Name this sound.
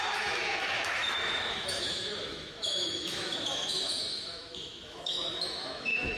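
scoreboard horn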